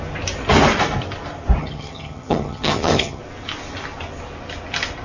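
Kitchen handling noises: a cabinet door under the sink shuts with a knock about a second in, followed by a low knock and a few sharp clicks and rustles as a plastic bag is handled and opened.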